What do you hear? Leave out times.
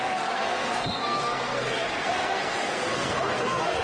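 Basketball being dribbled on a hardwood court over steady arena crowd noise.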